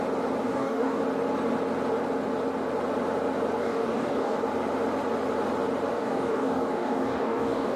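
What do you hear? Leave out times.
Diamond DA-40 Diamond Star's single piston engine and propeller running steadily in flight, heard inside the cockpit as an even drone with several steady hums.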